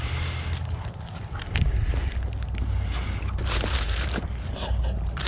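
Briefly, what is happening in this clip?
Scattered rustling and crinkling of dog treats being unwrapped and handed out, over a steady low rumble.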